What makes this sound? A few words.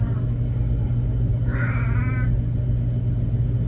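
animal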